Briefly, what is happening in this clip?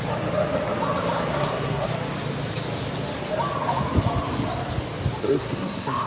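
Small birds chirping in repeated short, rising calls over a faint outdoor background.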